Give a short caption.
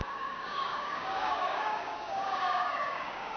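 Spectators shouting and cheering over the splashing of backstroke swimmers.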